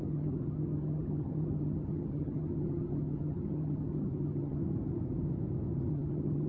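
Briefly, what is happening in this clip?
Steady cabin noise of a Boeing 737-8 MAX in flight, heard from a window seat: an even, deep rush of airflow mixed with the hum of its CFM LEAP-1B engines, unchanging in level.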